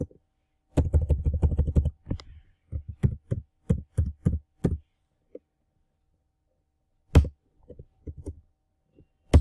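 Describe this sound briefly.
Computer keyboard typing: bursts of rapid keystrokes.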